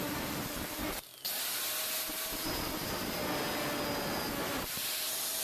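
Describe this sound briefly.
Angle grinder with a thin cutting disc cutting a notch into a car alternator's aluminium rear end housing. Its motor pitch sags and recovers as the disc bites.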